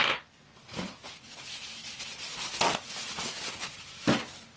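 Ink pad being rubbed and dabbed along the edges of a paper tag: faint scratchy rubbing broken by three sharp taps, the loudest just after the start.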